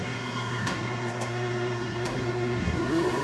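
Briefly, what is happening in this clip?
Selco V5-HD vertical baler's 15 HP hydraulic power unit running idle: a steady hum of several held tones, with scattered light ticks and clicks.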